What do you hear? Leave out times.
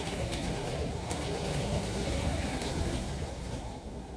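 Diesel-hauled passenger train passing.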